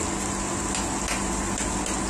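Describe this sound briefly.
Eggs being cracked into a wok of frying tomato-onion masala.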